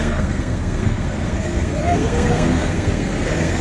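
Steady low rumble of a car engine running close by, with a faint voice about halfway through.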